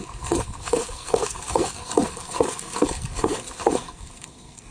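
Steady hammer blows, about two and a half a second, driving a stake in at the water's surface, each stroke with a splash; about ten strikes, stopping about four seconds in.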